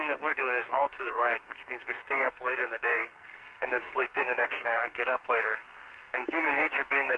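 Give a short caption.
Speech only: a crew member answering over a narrow-band space-to-ground radio link, the voice thin and cut off below and above the speech range.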